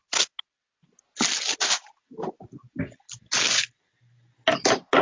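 Lettuce being rinsed under a tap and handled, heard as short bursts of splashing hiss and leaf crunching, broken up by silent gaps.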